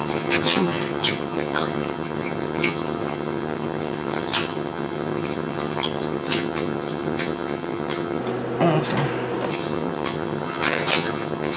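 A person chewing a mouthful of hamburger close to the microphone: scattered soft, wet mouth clicks and smacks, with a cluster near the end, over a steady background hum.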